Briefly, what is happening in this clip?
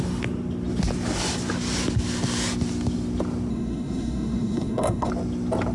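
Small plastic toy figures and accessories being handled on a toy house: a brief rustle.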